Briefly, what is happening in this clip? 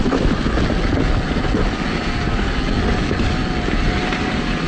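Mountain bike rolling over a rough trail, with tyre noise and wind on the microphone and frequent knocks and rattles as the bike goes over bumps.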